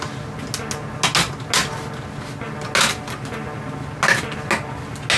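Plastic snap clips of a laptop's LCD screen bezel popping loose as the bezel is pulled off by hand: a series of about seven sharp, irregularly spaced clicks and snaps.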